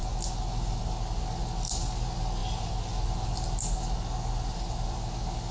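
Fresh parsley being cut with a small kitchen knife: five faint, crisp snips spaced a second or two apart, over a low steady hum.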